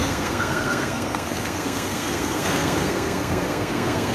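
Waves washing on the shore of a choppy sea, with wind buffeting the microphone.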